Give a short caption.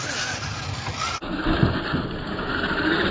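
Kyosho Fazer MK2 electric RC car driving on rough asphalt: a motor whine rising and falling with speed over a steady rush of tyre noise.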